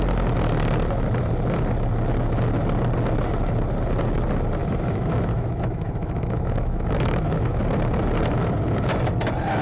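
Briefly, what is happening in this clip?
An ATV engine running steadily under load, close to the microphone, while its front plow blade scrapes snow and slush, with wind on the microphone.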